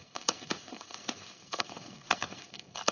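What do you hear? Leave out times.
Bubble wrap and a plastic courier bag crinkling and crackling as hands pull and tear at them to get the packet open, with many irregular sharp crackles.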